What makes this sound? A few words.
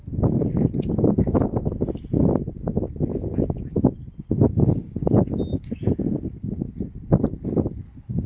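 knocks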